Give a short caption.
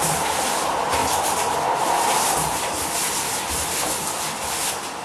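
Paintbrush rubbing over wooden woodwork in soft strokes.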